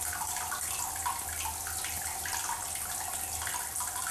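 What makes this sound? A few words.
aquarium water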